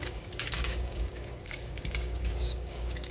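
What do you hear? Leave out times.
Cut adhesive vinyl decal being weeded by hand: a pointed weeding pick scratching and ticking along the backing sheet while scraps of vinyl peel away and crinkle, in irregular short strokes, over a steady low hum.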